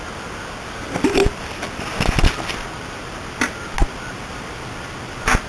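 Handling noise on a wooden desk: about half a dozen light knocks and clicks as things are moved and set down, the sharpest about four seconds in.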